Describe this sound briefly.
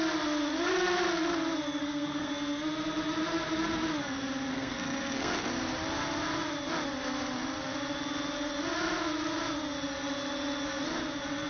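Brushless motors and propellers of a Blackout Mini H FPV quadcopter heard from its onboard camera: a steady motor tone that rises and falls in pitch with the throttle.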